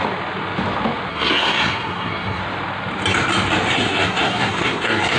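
A pan of thickening brown sauce simmers on a gas burner with a steady hiss. A little past halfway, quick regular scraping strokes start, about four a second, as a spoon stirs the sauce in the pan.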